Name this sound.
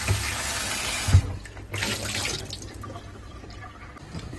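water tap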